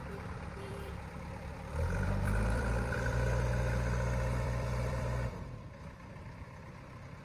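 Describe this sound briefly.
Diesel engines of a JCB 3DX backhoe loader and a Tata tipper truck running, the backhoe's engine changing speed in steps as it works its front loader bucket.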